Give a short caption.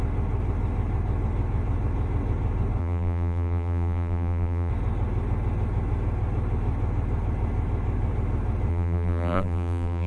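Semi truck's diesel engine idling, heard from inside the cab: a steady low rumble.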